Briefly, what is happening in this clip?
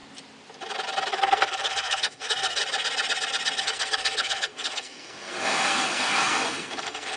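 Japanese ryoba pull saw crosscutting the shoulder of a tenon in a wooden block.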